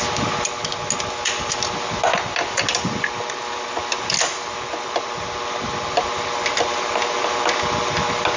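Irregular light clicks and taps of hand tools and small metal parts knocking together while working down a spark plug hole in a car engine bay, over a faint steady hum.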